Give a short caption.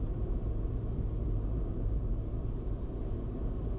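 A car driving at a steady cruising speed on an expressway: a constant low rumble of engine and tyre-on-road noise that does not change.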